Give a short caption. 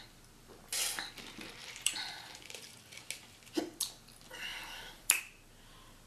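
Close-miked eating and drinking noises.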